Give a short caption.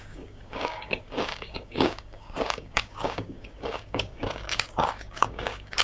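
Close-miked crunchy chewing of fried seeds and chili crisp.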